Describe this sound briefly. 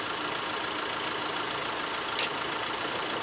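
An engine idling steadily, heard as an even, constant drone with hiss.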